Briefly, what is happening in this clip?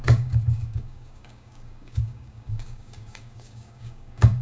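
Football trading cards being flipped through in the hands.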